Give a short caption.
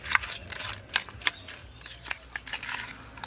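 Spoon mixing crab pieces with spice pastes and mustard oil in a steel tiffin box: irregular clicks and scrapes of the spoon and crab shells against the steel.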